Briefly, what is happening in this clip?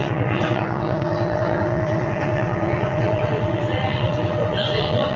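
Steady drone of a ship's machinery, with low humming tones and a higher steady whine, under rushing wind and sea noise.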